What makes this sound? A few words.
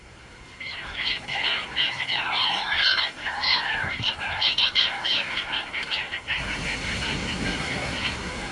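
bird flock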